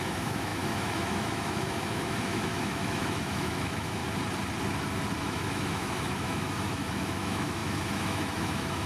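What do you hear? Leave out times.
Engine of heavy road-construction machinery running steadily, a constant even drone with no change in speed.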